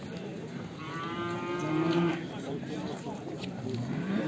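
Cattle mooing twice: one call of about a second and a half beginning about a second in, and a second call starting near the end.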